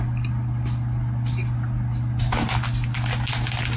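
A person chewing a crunchy Oreo cookie: a quick, irregular run of crackly crunches starts about halfway through, over a steady low hum.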